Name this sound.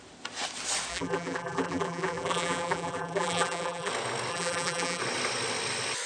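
drill press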